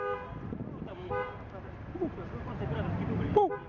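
A car horn sounds two short toots about a second apart, each a steady two-tone note. A man's voice calls out a short 'Pu!' near the end.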